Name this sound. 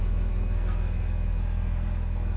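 truck engine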